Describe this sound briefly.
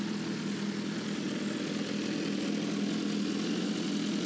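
BMW S1000RR inline-four superbike engine idling through an Austin Racing aftermarket exhaust.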